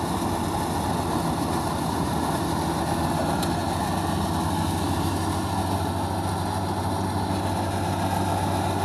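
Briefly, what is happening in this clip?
A Kubota DC-35 rice combine harvester's diesel engine running steadily as the machine harvests rice, at a constant level with no change in speed.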